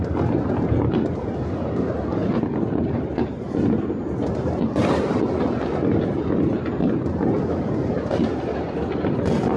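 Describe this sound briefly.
Distant fireworks and firecrackers going off without pause across the city: a dense crackle of pops and bangs over a continuous low rumble.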